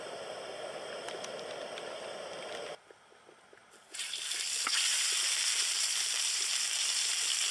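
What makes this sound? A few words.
frying steak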